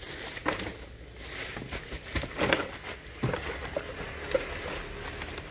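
Plastic bags of spare parts and bubble wrap rustling and crinkling as they are handled in a cardboard box, with a few scattered light knocks.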